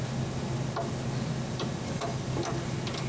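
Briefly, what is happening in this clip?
Irregular small clicks and taps of a screwdriver and hands on a desktop computer's sheet-metal case as its screws are driven back in, over a steady low hum.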